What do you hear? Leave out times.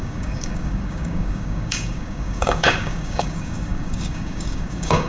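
Kitchen shears snipping through an iguana's skin and flesh on a wooden cutting board: scattered sharp snips and clicks of the blades.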